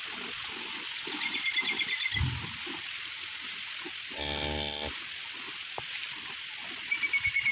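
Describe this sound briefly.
A cow being milked by hand: a run of faint, quick squirts of milk into a bucket already partly full.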